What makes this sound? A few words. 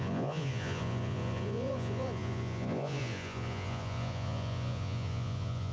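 motorcycle engine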